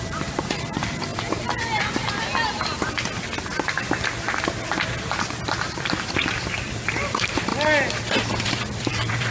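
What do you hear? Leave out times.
Tennis ball struck by rackets on a clay court.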